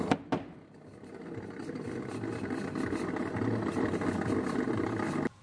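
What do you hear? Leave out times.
Drill press running while drilling a steel tube.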